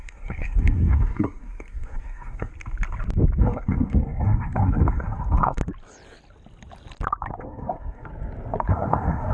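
Water moving around an underwater camera during snorkeling: an uneven low rumble with many small bubbly clicks and crackles. About six seconds in, the rumble drops away for about a second, leaving a brief hiss, then returns.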